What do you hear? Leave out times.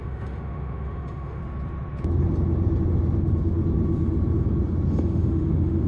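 Running noise of a KiHa 261 series diesel limited express train heard inside the carriage.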